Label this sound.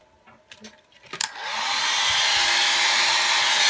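hot-air blower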